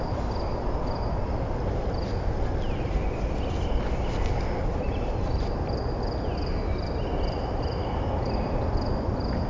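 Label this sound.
cricket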